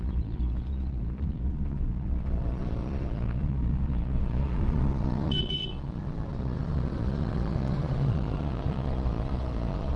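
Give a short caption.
A road vehicle approaches and passes.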